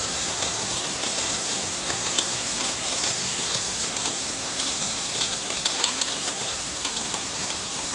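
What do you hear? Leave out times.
Tropical-storm rain pouring down steadily on garden foliage and ground.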